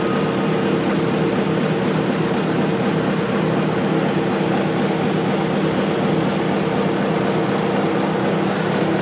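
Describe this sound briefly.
Earthmoving machine's engine running steadily at a constant speed, a low even drone.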